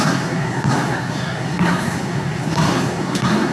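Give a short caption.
Basketball being dribbled on a concrete court.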